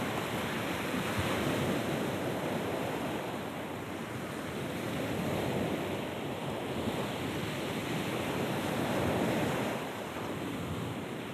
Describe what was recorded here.
Roll forward wave, sandy beach. Накат волны. Песчаный пляж.